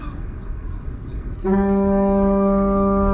Ship's fog horn ... ship entering Southampton waters ...birds calling ... brent geese ... chiffchaff ... oystercatcher ... wren ... love the decay of the sound ... parabolic ...
Hayling Island, UK